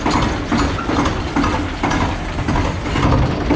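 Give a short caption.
Eicher tractor's diesel engine running steadily at low speed as the tractor is driven off.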